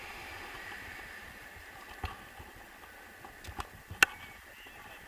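Steady rush of wind over the camera's microphone in paraglider flight. A few sharp clicks in the second half, the loudest about three-quarters of the way in.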